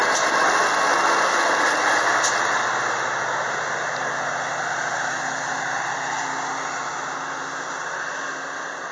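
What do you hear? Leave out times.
Metra commuter train of bilevel cars pulling out of the station, with a rising whine and clicking wheels as it gathers speed.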